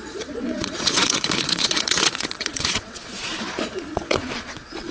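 Plastic sachet of gluten fishing-bait powder crinkling as it is cut and torn open, a dense run of crackles about a second in, followed by a single sharp click near the end.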